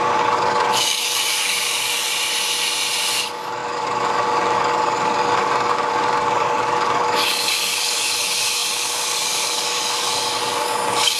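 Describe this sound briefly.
Bridgeport milling machine running.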